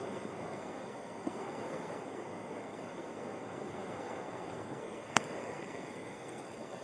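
Steady rush of a flowing river current, with one sharp click about five seconds in.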